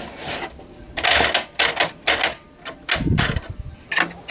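Irregular plastic clicks and taps from hands handling the parts of an opened Canon PIXMA MG2440 inkjet printer, with a duller knock a little past three seconds in.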